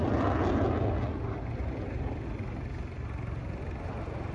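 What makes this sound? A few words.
aircraft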